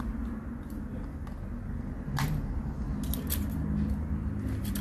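Small metal tool clicking and scraping against a smartphone's mainboard and frame while the board is prised loose, with a sharp click about two and a half seconds in and a few quicker clicks after it, over a low background rumble.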